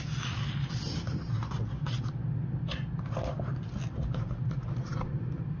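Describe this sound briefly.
Paper pages of a hardcover book being turned by hand.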